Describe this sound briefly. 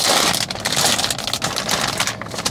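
Plastic Fritos chip bag crinkling and crackling as it is pulled open.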